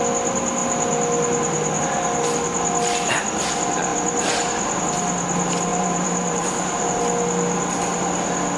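A steady mechanical drone with a constant high-pitched whine and several held hum tones, unchanging throughout, with a few faint brief knocks or rustles.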